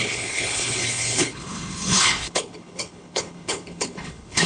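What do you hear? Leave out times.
Hand work on small sheet-steel toy parts: stretches of scraping and rubbing on metal, broken by a run of sharp metallic clicks and taps.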